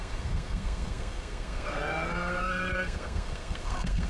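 A cow mooing once in the distance: a single drawn-out moo lasting just over a second, starting about two seconds in, faint over a low background rumble.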